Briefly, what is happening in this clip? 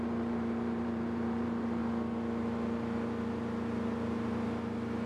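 The sawmill's engine running at a steady speed, with an even, unchanging hum.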